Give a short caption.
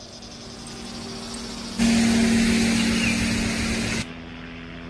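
Wind and road noise picked up by a handlebar-mounted camera on a moving road bike. It comes in short pieces that cut in and out abruptly, and a steady low hum runs through the two louder pieces.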